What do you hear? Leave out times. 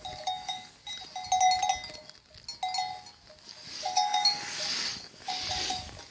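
Bells on a grazing flock of sheep clinking and clanking irregularly throughout, with a few low rumbles coming and going.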